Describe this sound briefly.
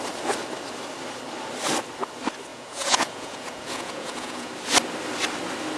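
Footsteps and shoe stamps of a person moving about: about eight irregular sharp taps and knocks.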